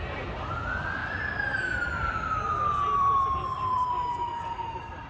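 An emergency vehicle's siren wailing: one slow cycle that rises in pitch for about a second, then falls steadily for three to four seconds. Street noise and voices run underneath.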